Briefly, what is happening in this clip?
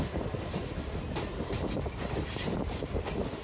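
MEMU electric train running on the rails, heard from an open doorway: a steady rumble of wheels and carriage with clatter.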